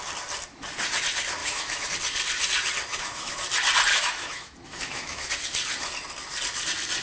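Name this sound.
swizzle stick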